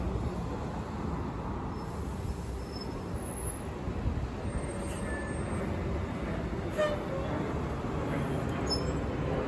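City transit bus approaching and drawing up alongside, its engine running with a steady low rumble, with a brief squeak about six and a half seconds in.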